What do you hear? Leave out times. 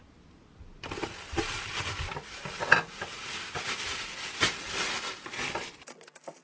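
Plastic wrap and packaging crinkling and rustling as sliced raw meat is handled into plastic-lined bowls, with scattered light clicks and knocks on the counter.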